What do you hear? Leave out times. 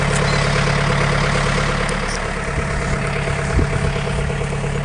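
John Deere compact tractor's diesel engine running at idle.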